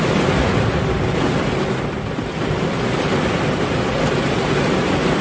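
Steady rain falling, an even hiss that softens briefly about one and a half seconds in.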